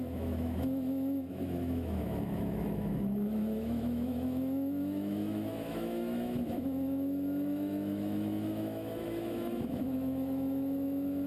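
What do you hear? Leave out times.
Audi S4 racing car's engine heard from inside the cabin at speed on track.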